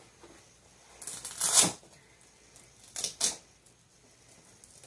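A few short rustling, handling noises: a longer one a little over a second in, then two quick ones about three seconds in.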